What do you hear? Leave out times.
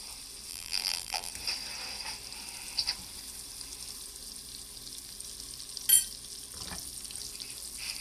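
Shrimp sizzling steadily in hot fat in a small frying pan. A few light clicks and knocks come early.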